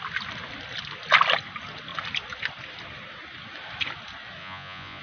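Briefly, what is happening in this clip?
A bare hand groping and digging in soft wet mud and shallow water, giving faint squelches and small splashes.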